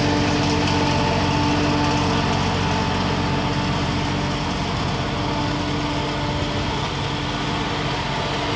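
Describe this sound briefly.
Allmand Maxi-Heat MH500iQ construction heater's Isuzu diesel engine running steadily at idle.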